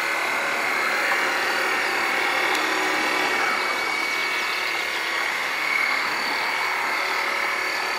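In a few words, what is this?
electric motor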